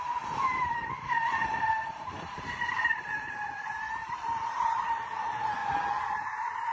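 Car tyres squealing on asphalt as a sedan slides sideways, a long screech whose pitch wavers up and down, with engine rumble beneath.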